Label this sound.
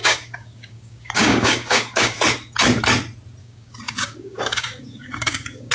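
knife scraping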